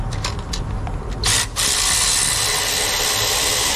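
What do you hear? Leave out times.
Light metallic clicks and taps of a hand wrench loosening coolant-line fittings on a diesel engine, over a steady low hum.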